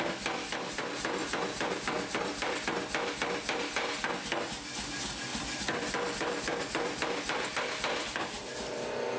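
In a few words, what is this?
power hammer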